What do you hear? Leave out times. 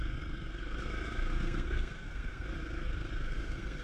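KTM enduro motorcycle engine running under constantly varying throttle, heard from a camera mounted on the bike, with clatter and knocks as it rides over a rough dirt trail.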